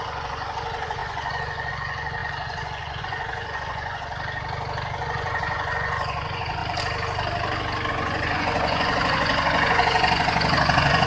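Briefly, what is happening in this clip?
Captain mini tractor's diesel engine running steadily under load while it pulls a plough through the soil, growing louder and easing off now and then.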